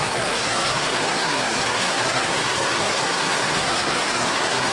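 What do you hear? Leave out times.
A waterfall's rushing water, loud and unchanging.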